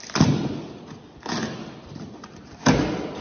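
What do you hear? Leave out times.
A cardboard box being cut and torn open on a wooden workbench.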